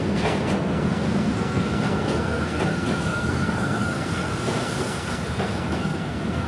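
Tokyo subway train running at speed, with a loud, steady rumble of wheels on rails. A steady high whine sets in about half a second in and fades about five and a half seconds in.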